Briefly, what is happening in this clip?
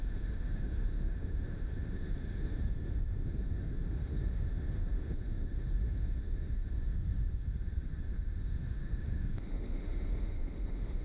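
Ultralight trike in flight: a steady engine drone buried in heavy low wind rumble on the microphone.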